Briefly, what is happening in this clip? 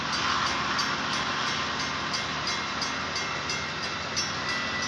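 Metra bilevel commuter train rolling past over a grade crossing.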